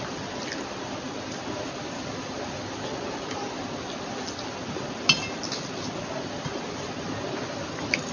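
Fingers mixing rice with mutton curry on a steel plate, with mouth-full chewing: soft wet squishes and a few light clicks, with one sharper clink about five seconds in.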